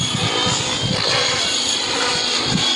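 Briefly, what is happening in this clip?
Synergy E7SE electric RC helicopter spooling up and taking off.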